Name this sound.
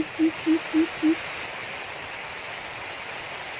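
coucal call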